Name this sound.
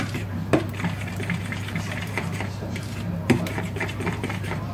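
spoon stirring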